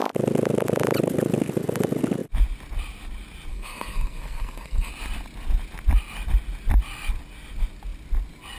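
Footfalls of a runner jolting a GoPro camera in its housing, dull thumps about twice a second with light wind hiss. Before that, a loud steady droning hum cuts off abruptly about two and a half seconds in.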